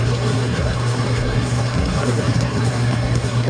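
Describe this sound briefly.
Creamy sauce simmering in a wok while a plastic spatula stirs it, with a few short scrapes and taps of the spatula against the pan.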